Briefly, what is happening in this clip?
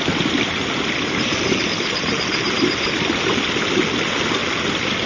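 Birds chirping.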